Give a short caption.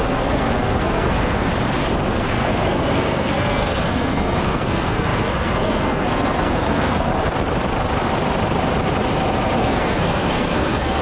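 Loud, steady in-flight noise of a U.S. Coast Guard MH-65 Dolphin helicopter heard from aboard: rotor and turbine engines running without let-up.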